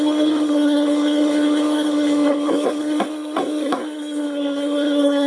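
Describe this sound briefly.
Electric stand mixer running with a steady motor hum, its beaters working thick cookie dough.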